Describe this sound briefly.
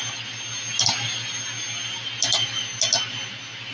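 Computer mouse buttons clicking.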